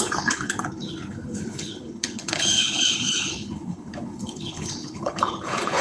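Thick beetroot and banana milkshake poured from a blender jar into glass tumblers: faint pouring and splashing of liquid, with a few light clicks.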